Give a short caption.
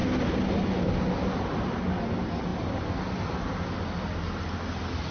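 Road traffic noise.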